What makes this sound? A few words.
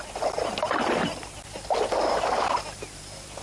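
water splashing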